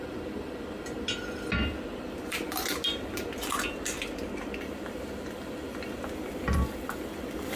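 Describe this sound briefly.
A heavy cast-iron griddle knocks as it is set on a gas hob.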